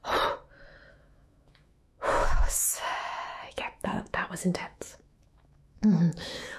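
A woman's close-miked breathy vocal sounds: short whispered breaths and gasps, the loudest a strong breathy puff about two and a half seconds in. Soft voiced murmurs start near the end.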